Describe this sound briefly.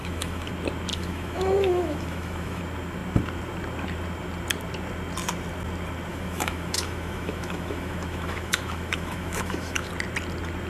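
Biting and chewing into chocolate-and-almond-coated ice cream bars: scattered crunches and wet mouth clicks over a steady low hum.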